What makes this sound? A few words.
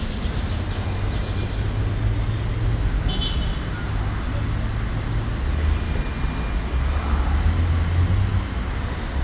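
ambient rumble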